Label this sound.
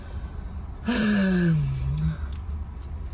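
human voice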